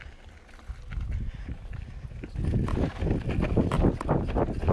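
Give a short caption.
Scott Voltage 720 mountain bike clattering over a rocky dirt trail at speed, with wind buffeting the microphone.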